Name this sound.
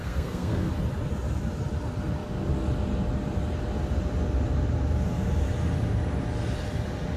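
ambient rumble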